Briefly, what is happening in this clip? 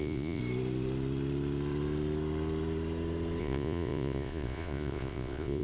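Motorcycle engine heard from on the bike, pulling through the gears.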